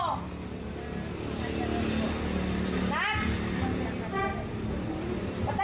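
A motor vehicle passing on a street, its engine and road noise swelling and fading away, with a brief voice call about three seconds in.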